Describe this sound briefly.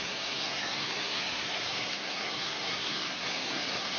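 Waterfall cascading down a broad rock face into a pool: a steady, even rush of falling water.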